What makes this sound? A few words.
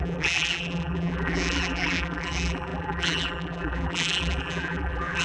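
parakeet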